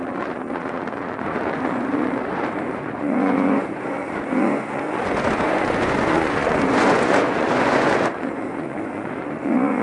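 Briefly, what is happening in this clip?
Dirt bike engine under hard acceleration across sand, heard from the rider's helmet. The revs climb again and again as it pulls through the gears, dropping at each shift, with wind rushing over the microphone.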